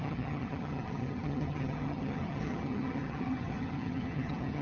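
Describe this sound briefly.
Southwestern Industries LPM vertical machining center running its automatic warm-up cycle, its spindle turning while the axes traverse. It makes a steady mechanical hum with a constant low tone.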